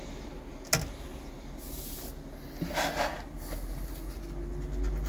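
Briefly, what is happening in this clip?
Small handling noises of food being put together on a plastic plate.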